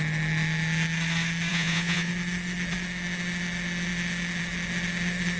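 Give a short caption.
Motorcycle engine heard from on board while riding, its note rising and falling with the throttle.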